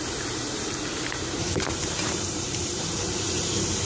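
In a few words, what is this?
cooking pot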